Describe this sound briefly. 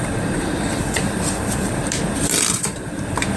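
Cardboard pieces being handled and pressed together, with light rustles and ticks.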